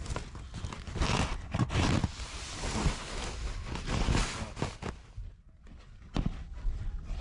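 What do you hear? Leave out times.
Woven plastic tarp rustling and crinkling as cord is pulled through it by hand.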